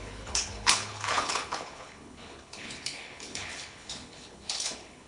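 Razor blade cutting and scraping along the edge of peel-and-stick contact paper on a countertop: a series of sharp, crackling scrapes and clicks, unevenly spaced.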